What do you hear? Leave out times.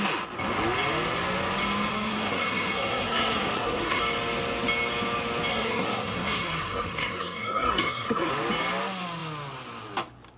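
Lionel toy electric trains running: motor whines rise and fall in pitch as the trains speed up and slow down.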